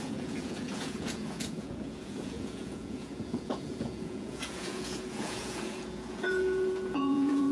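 Inside a Rhein-Ruhr-Express Siemens Desiro HC electric train on the move: steady rolling noise with a few wheel clicks. About six and a half seconds in, the on-board announcement chime sounds, three falling tones, the last one the loudest, introducing the next-stop announcement.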